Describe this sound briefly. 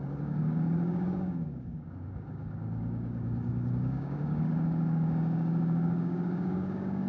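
The supercharged 12V71 V12 two-stroke Detroit Diesel of a Wabco Haulpak dump truck running hard, its pitch climbing and holding high.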